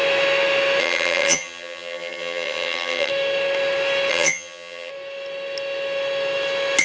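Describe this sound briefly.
Hand hammer striking hot steel on an anvil while forging a bottle opener.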